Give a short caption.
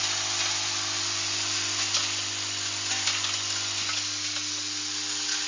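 Vibratory bowl feeders of a screw-packaging machine running. A steady low hum sits under a dense, hissing rattle of screws and small parts being shaken along the bowl tracks.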